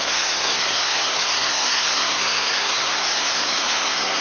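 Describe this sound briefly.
Loud, steady wind rush buffeting the microphone of a camera on a motorcycle riding at speed, with road noise and little or no engine note showing through.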